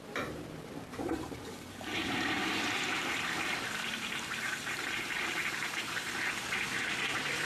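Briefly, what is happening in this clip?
Toilet flushing: two short clicks.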